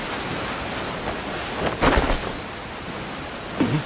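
Steady sea ambience, a wash of water and waves. There is a short louder noise about two seconds in, and a brief low sound falling in pitch near the end.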